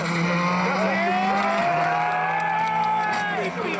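Rally car engine at high revs, its note climbing gradually for about three seconds and then dropping away near the end as the throttle comes off.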